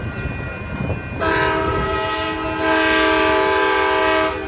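Amtrak Downeaster train horn blowing for the grade crossing as the train approaches. A steady chord starts about one and a half seconds in, gets louder about halfway through, and cuts off near the end.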